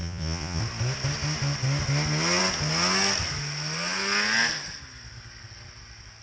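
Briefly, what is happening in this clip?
Polaris Pro RMK snowmobile's two-stroke engine revving as the sled pulls out through deep snow, the pitch climbing in several rising pulls.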